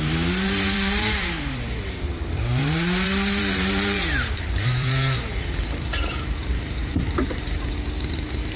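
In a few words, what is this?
chainsaw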